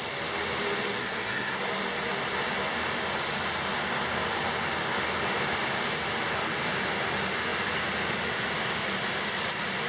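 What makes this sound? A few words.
turboprop aircraft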